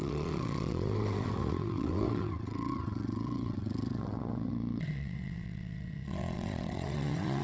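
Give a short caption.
Small dirt-bike engines: one idling steadily while the other revs up and down as it pushes through shallow stream water.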